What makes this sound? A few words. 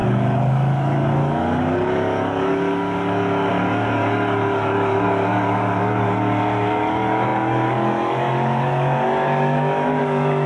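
truck engine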